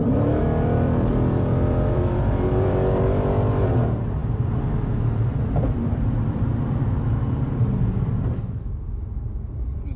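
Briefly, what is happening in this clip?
Car engine heard from inside the cabin under hard acceleration.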